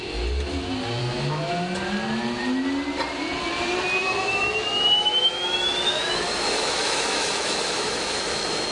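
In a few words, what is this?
water pump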